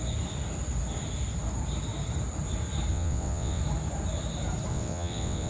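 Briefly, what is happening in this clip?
Insects calling in chorus.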